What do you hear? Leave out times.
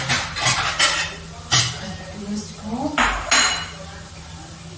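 Dishes and cutlery clinking and clattering in short bursts.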